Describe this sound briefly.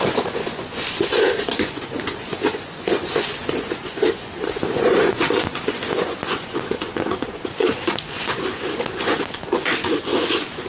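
A hardcover album box being handled and opened.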